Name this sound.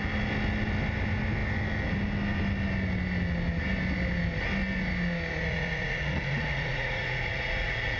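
motorcycle engine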